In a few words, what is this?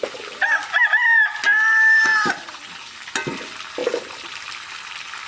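rooster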